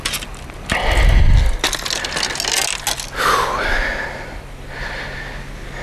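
Footsteps crunching over gravel, shells and concrete rubble, with scattered clicks of fishing gear, a heavy low thump about one and a half seconds in, and a short breathy sound near the middle.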